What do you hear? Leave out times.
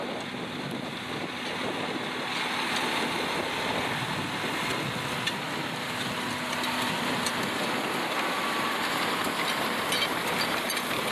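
John Deere 6215R tractor's diesel engine running steadily under load while pulling a plough, with wind rushing over the microphone.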